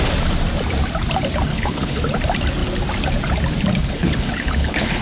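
Small first-order creek trickling over a gravel bed, with a steady high pulsing trill above it and a single sharp knock about four seconds in.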